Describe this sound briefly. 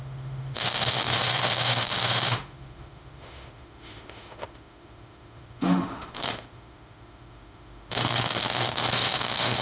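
Electric arc welding on the steel bracket of a car power seat frame: the arc crackles in several short tack welds.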